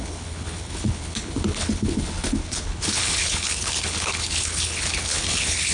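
Metallic party-popper streamers crinkling and rustling as a cat tugs and bites at them. A few soft thumps come in the first half, then a denser crinkling runs for about three seconds.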